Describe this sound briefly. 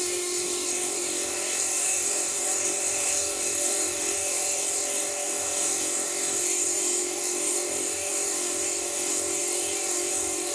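Small portable piston air compressor running steadily with a pitched motor hum, with air hissing from the spray gun as it sprays PU polish onto a wooden door.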